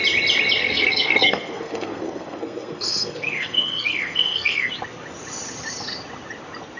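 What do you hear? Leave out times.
Several songbirds singing and chirping outdoors, with quick trills and runs of rapidly repeated notes.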